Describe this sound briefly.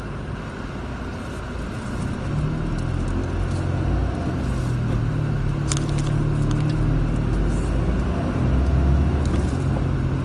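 Car engine and road noise heard from inside the cabin. It is a low, steady hum while the car waits in a traffic queue.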